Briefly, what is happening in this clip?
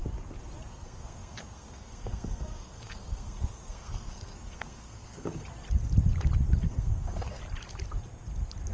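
Kayak paddle strokes splashing and dripping in the water.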